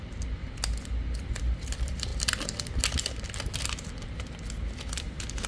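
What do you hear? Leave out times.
Digimon card game booster pack wrapper crinkling and trading cards being handled by hand, a run of irregular crisp rustles and clicks.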